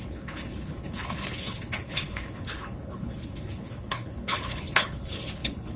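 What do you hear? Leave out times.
Ice cubes clinking against the side of a pitcher as a long spoon stirs the punch: faint, irregular clicks and taps throughout.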